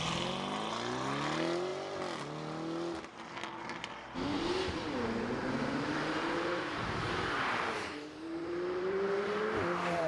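Supercar engines revving hard as the cars accelerate away. The engine note climbs steeply three times in turn.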